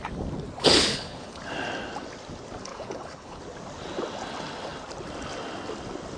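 Wind on the microphone and small waves lapping against a rocky shore, with one short, loud rush of noise about half a second in.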